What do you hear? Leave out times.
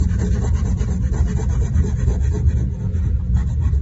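Wax crayon scribbling on paper, faint rapid back-and-forth strokes shading in a colored area.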